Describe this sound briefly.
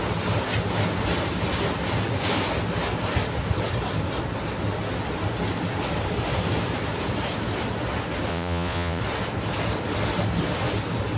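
A sponge rubbed by hand over a rough mortar surface, scraping in repeated back-and-forth strokes.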